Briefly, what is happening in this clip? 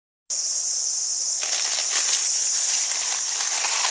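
Cooked rice being mixed and squeezed by a hand in a disposable plastic glove in a steel bowl.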